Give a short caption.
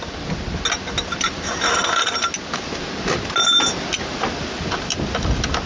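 Ratchet and 19mm socket on a car's oil sump drain plug: irregular metal clicks and knocks as the plug is worked loose.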